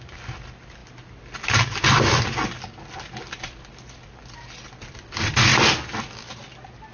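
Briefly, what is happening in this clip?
Chef's knife slicing through a raw cabbage wedge: about seven slow, separate cuts, each a crisp crunch of leaves ending in a knock of the blade on the cutting board.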